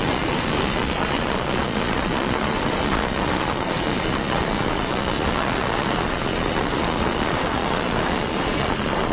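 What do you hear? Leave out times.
Steady roar of wind on the microphone mixed with the rush of sea churning along the side of a bulk carrier under way, with no let-up.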